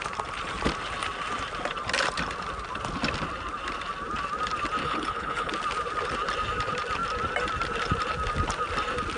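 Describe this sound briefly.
A wheelchair trike running along a sandy, gritty track with bumps. It gives a steady whine that wavers a little in pitch, with scattered knocks and rattles over the bumps.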